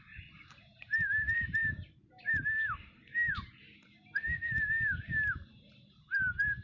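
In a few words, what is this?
human whistling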